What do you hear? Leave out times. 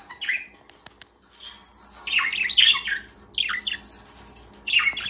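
Several pet budgerigars chirping and chattering in short bursts with brief pauses between.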